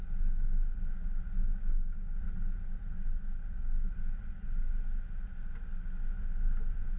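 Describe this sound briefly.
Pickup truck driving along a dirt forest track towing an off-road camper trailer, heard from a camera mounted on the truck: a steady, loud low rumble of engine and road noise with a constant thin whine above it.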